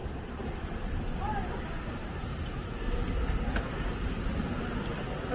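Outdoor street ambience: a steady low rumble with faint voices of people around, a single click near the middle, and a man's voice saying 'Ja' at the very end.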